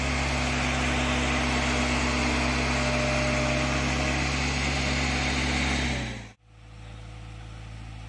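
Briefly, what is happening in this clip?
Kartar crawler combine harvester's diesel engine running steadily with a constant hum.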